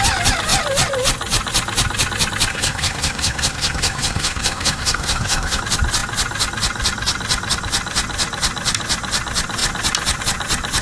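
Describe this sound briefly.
Small model steam engine running, its cylinder puffing in a fast, even beat.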